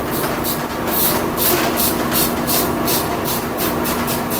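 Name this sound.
razor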